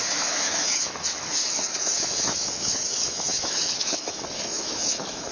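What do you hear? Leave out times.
Skateboard rolling fast downhill on asphalt: a loud, steady rush of wheel and wind noise.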